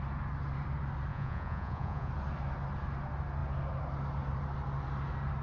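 Steady idle of a Volvo semi truck's diesel engine heard from inside the cab, with a constant rush of highway traffic going past.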